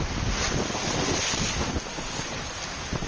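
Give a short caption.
Sea surf washing and foaming over shoreline rocks.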